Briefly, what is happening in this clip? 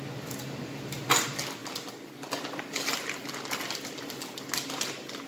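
Plastic wrap crinkling and crackling irregularly as a wrapped bone-in beef rib is handled and unwrapped, with a couple of sharper crackles.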